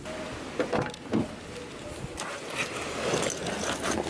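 Keys jangling with a few sharp clicks about a second in, as a car door's handle and latch are worked.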